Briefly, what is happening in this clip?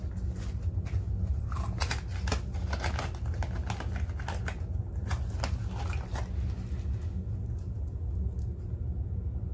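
Cosmetic boxes and plastic packaging being handled.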